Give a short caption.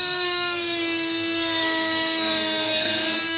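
Oscillating multi-tool with a plasterboard cutting blade cutting into plasterboard. Its motor winds up to a steady high whine, dips slightly under the cut.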